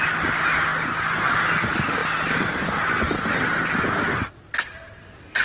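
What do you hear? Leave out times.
Many crows cawing at once, their calls overlapping into a continuous chatter.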